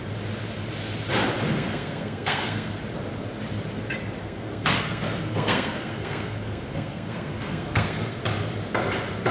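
Irregular sharp knocks on a wooden chopping block, about nine in a few seconds, from fish being handled and cut. A steady low hum runs underneath.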